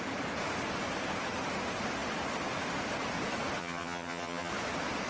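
Mountain stream cascading down a rocky chute in small falls: a steady rush of water.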